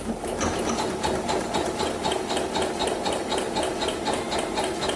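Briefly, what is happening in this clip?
Janome MC9900 sewing machine stitching a zigzag seam through felt.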